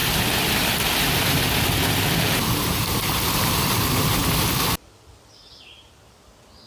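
Heavy rain pouring onto a Coleman Sundome dome tent and the surrounding grass, a steady loud hiss. It cuts off abruptly about five seconds in, leaving quiet with a few faint high bird chirps.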